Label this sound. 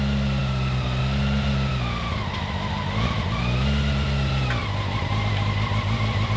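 motorcycle engine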